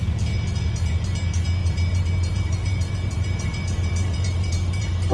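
Low rumble of a Union Pacific diesel freight locomotive approaching slowly. About five seconds in, its air horn sounds, a steady chord of several notes held without a break.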